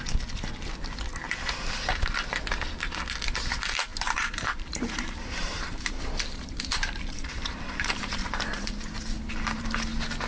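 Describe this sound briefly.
Gloved hands cracking and peeling the shell of a large mantis shrimp: rapid, irregular crackles and crinkles of shell and plastic gloves throughout.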